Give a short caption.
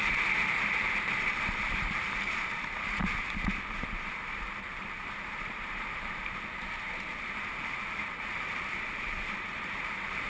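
Mountain bike rolling fast down a gravel track: steady wind rush on the microphone and tyre rumble.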